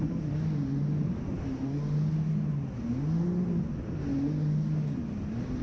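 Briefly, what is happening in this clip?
Yamaha VX Deluxe personal watercraft engine running under way over ocean chop.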